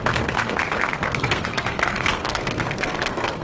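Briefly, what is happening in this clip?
An audience clapping.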